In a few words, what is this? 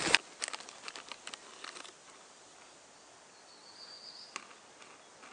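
backpack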